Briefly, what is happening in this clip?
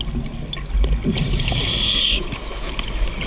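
Scuba diver breathing through a regulator underwater, heard through a GoPro housing.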